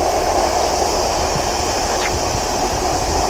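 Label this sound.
ambient noise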